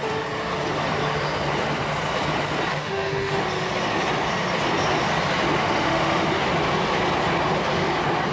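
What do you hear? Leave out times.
An E353 series limited express electric train passing close by at speed: a steady, loud rush of wheels on rail and air.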